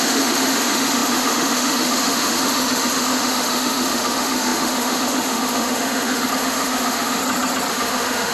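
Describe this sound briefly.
Vladimirets T-25A1 tractor's air-cooled two-cylinder diesel engine idling steadily, with an even, unchanging beat.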